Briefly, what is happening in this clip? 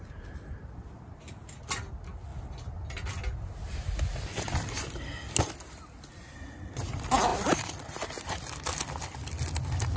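Rustling, crinkling and scattered clicks of camping gear being handled: a fabric pouch being opened and a box of matches taken up beside a small folding twig stove.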